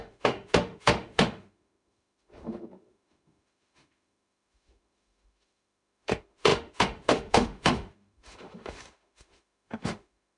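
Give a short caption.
Food being chopped directly on an iPad's glass screen used as a cutting board.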